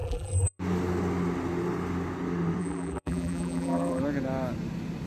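Sports car engines running at low revs as the cars pull away, in short clips joined by two abrupt cuts; the first is a Chevrolet Corvette's V8. A person's voice is heard briefly about three and a half seconds in.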